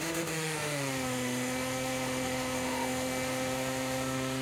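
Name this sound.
fire pump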